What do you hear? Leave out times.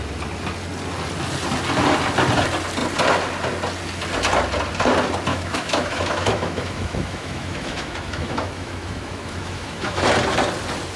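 Diesel engine of heavy earth-moving machinery running with a steady low hum.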